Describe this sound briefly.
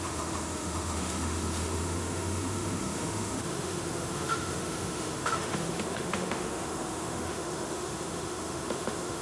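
Steady hum of workshop machinery, with scattered sharp metallic clinks and knocks as steel motorcycle silencer parts are handled and fitted into a silencer tube.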